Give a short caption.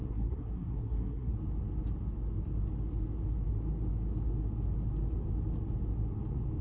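Steady low rumble of a moving road vehicle, the continuous road and engine noise of travel by car.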